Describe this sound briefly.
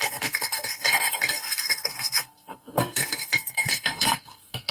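Metal kitchenware clinking and knocking in three bursts of quick strikes, as an aluminium pressure-cooker pot is handled.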